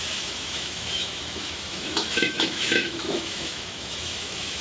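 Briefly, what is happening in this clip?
Beef slices sizzling in a hot wok while being stir-fried with a metal ladle.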